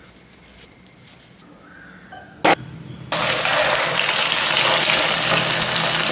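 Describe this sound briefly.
Fish fillets sizzling loudly as they shallow-fry in hot oil in a kadai.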